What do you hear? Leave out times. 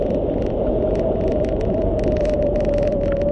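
Steady rush of airflow over a wing-mounted camera on a hang glider in flight, with a moaning tone that wavers slightly in pitch.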